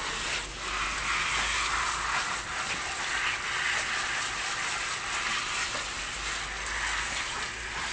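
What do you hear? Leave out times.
Water hissing from a hose spray nozzle, spraying steadily onto a wet dog's coat and a plastic grate.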